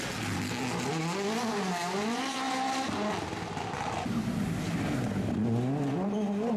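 Rally car's engine revving hard, its pitch climbing and falling repeatedly through gear changes and lifts as the car drives past at speed, with tyre noise on the tarmac.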